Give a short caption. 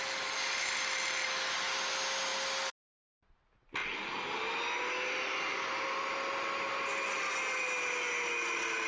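Angle grinder with a cutting disc running steadily as it cuts through the metal housing of a scrapped Sanyo water pump.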